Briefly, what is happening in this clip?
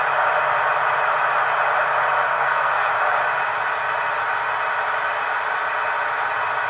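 Märklin H0 model electric locomotives, an SBB Re 460 and a BLS Re 465, running slowly side by side: a steady whirring hiss.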